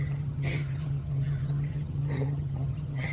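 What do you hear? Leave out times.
A man breathing hard through a workout.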